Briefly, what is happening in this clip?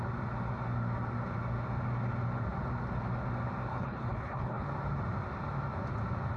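Ferrari California's V8 exhaust at a low, steady cruise, heard from the rear of the car, over tyre and road noise from a rough surface.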